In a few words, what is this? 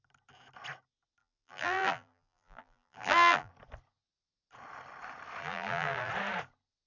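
drone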